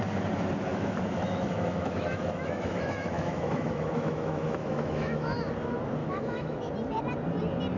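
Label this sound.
motorboat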